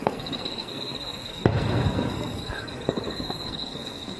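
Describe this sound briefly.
Aerial firework shells bursting in a display.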